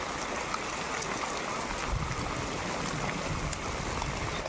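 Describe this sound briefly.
Outdoor field ambience of steady wind noise on the microphone.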